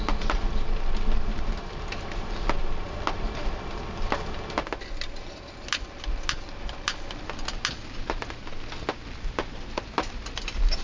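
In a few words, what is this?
rain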